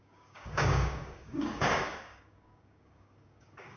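Two sharp movements of a karate kata about a second apart, each a thud of bare feet on a wooden floor together with the snapping swish of a karate gi.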